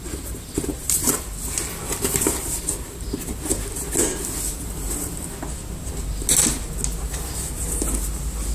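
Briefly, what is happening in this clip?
Hand stitching leather: a needle and thread pulled through the seam, with soft rustling and handling of the leather and a few sharp clicks.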